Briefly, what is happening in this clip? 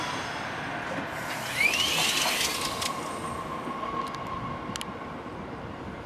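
Kotoden electric train departing a platform.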